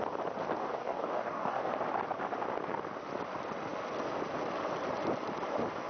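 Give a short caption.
Motorcycle riding at speed: wind rushing over the microphone mixed with steady engine and road noise.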